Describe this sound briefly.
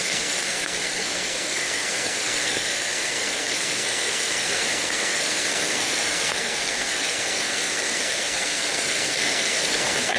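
Steady hiss with no tone in it, the noise of an old film soundtrack.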